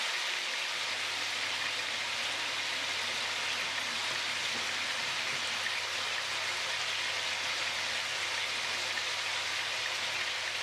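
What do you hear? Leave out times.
Seasoned oxtail pieces sizzling steadily in a hot steel pot as they brown.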